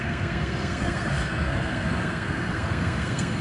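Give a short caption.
Diesel-hauled BNSF double-stack intermodal train passing.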